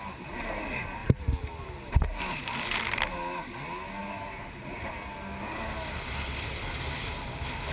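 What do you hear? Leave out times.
Jet ski engine running and rising and falling in pitch, with water rushing past the hull.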